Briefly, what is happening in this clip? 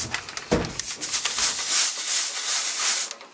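A few knocks as a Russell Hobbs steam iron is handled and set down on a damp cloth over wood veneer.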